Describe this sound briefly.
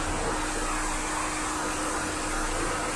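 Dog-wash blower dryer blowing air through its ribbed hose onto a wet dog's coat: a loud, steady whoosh of air with a constant motor hum underneath.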